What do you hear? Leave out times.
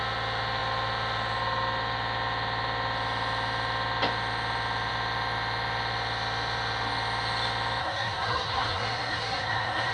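A brick lorry's diesel engine running steadily to power its truck-mounted crane, with a steady whine from the crane's hydraulics.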